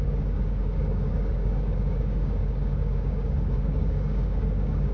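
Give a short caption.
Steady engine and road drone heard inside a moving vehicle at cruising speed.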